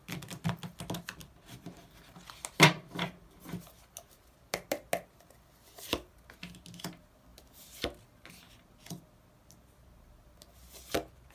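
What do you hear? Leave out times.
A deck of tarot cards being shuffled by hand: runs of quick clicks, flutters and taps as the cards are split and pushed back together.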